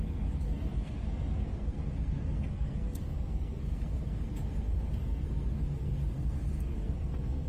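Steady low rumble of a car idling, heard from inside the cabin, with a few faint clicks.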